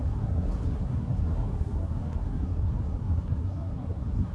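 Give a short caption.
A car driving, heard from inside the cabin: a steady low rumble of engine and tyres on the road.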